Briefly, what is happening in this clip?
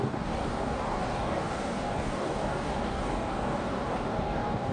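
Wind buffeting the microphone over the steady low rumble and hum of the car ferry Vitsentzos Kornaros's engines and machinery under way.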